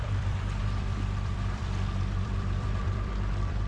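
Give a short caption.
Small motorboat's engine running steadily with the boat under way, with rushing water and wind noise over it.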